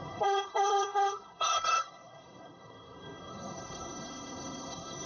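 Electric commuter train's horn sounding three short blasts, then two shorter, higher-pitched blasts. A steady high hiss follows near the end.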